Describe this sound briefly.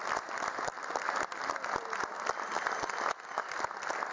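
Audience applauding: dense, steady clapping from a large crowd, without a break.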